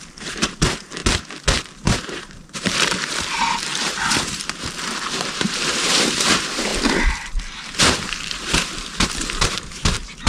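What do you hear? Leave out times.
A run of sharp knocks or taps with rustling between them.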